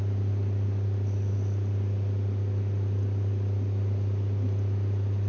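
A steady low hum, with one sharp click a little before the end as small parts of the print head are handled.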